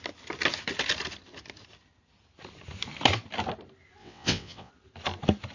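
Handling noise: a stretch of rustling about half a second in, then a run of sharp clicks and knocks from about two and a half seconds in.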